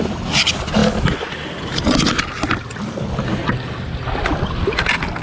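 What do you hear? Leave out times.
Sea water lapping and splashing among the rocks of a stone jetty, with wind on the microphone and irregular knocks and scrapes.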